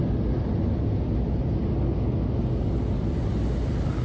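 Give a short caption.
Seaplane's propeller engine heard from inside the cabin.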